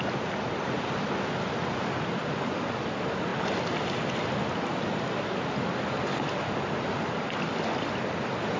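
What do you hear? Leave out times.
Steady rushing of a shallow river flowing over rocks, with a few brief faint taps.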